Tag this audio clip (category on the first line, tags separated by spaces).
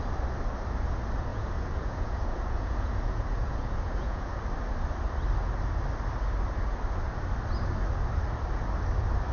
Soundscapes > Nature
phenological-recording field-recording natural-soundscape soundscape meadow alice-holt-forest nature raspberry-pi